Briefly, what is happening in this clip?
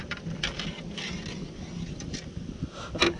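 Wind buffeting the camera microphone, an uneven low rumble, with several sharp clicks and knocks of handling on a boat deck.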